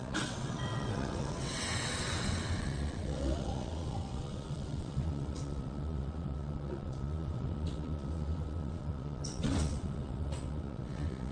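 Steady low hum inside a Keikyu N1000 train car standing at a platform, with a sharp knock about nine and a half seconds in. Near the end the Siemens GTO traction inverter starts its rising stepped tones as the train begins to pull away.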